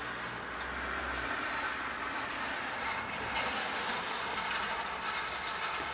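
Steady hiss of rain falling around a shelter, with a low rumble in about the first second and a half.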